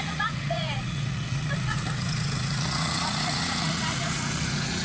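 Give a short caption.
Small quad-bike (ATV) engine running at varying speed, its note stepping up and down as the throttle is opened and eased, heard from across the field.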